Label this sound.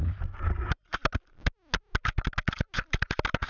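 skiing crash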